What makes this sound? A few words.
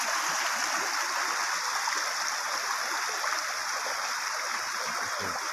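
stream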